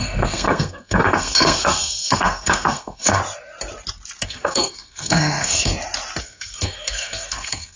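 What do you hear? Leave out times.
A metal utensil scraping and clinking against a ceramic bowl in quick, irregular strokes as mashed potato is stirred together with egg and butter, with a few brief pauses.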